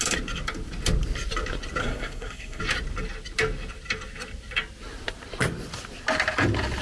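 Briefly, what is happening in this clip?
Scattered small clicks and taps from hands working the pressure-test fittings on a furnace gas valve and handling metal tools.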